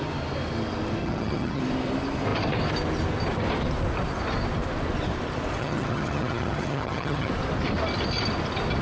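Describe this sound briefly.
Asphalt-paving machinery running loudly: the asphalt truck and roller engines, with rakes and shovels scraping and knocking on fresh asphalt several times.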